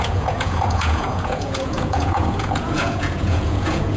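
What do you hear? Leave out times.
Dog rummaging with its nose among stored bottles and clutter for hidden kibble: irregular small clicks and knocks over a steady low hum.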